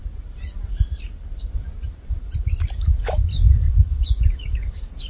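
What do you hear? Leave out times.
Small birds chirping and calling all around in a busy, overlapping chorus of short notes.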